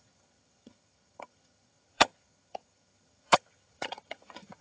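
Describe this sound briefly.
Hatchet chopping and splitting firewood on a wooden chopping block.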